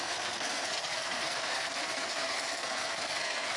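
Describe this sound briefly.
Tractor engine running with a tractor-mounted reaper working, a loud, steady mechanical noise with no letup.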